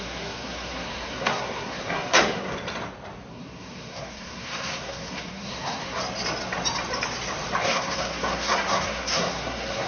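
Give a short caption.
Kobelco SK200 hydraulic excavator digging: its diesel engine and hydraulics running steadily under load, with about five sharp metallic clanks and knocks from the bucket and boom as it works the soil.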